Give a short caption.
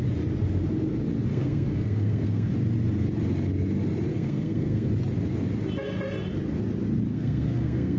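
Steady low rumble of motor traffic.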